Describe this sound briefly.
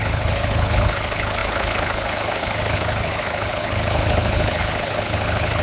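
Hyundai Tucson engine idling steadily, heard from underneath the car near the exhaust.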